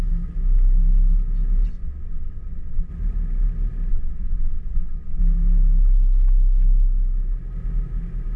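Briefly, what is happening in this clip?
A vehicle driving slowly along a wet gravel road: a steady low rumble of engine and tyres.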